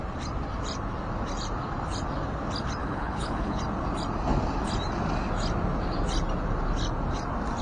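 Nestling songbirds begging in the nest with short, high cheeps repeated about twice a second, over a steady low rushing noise.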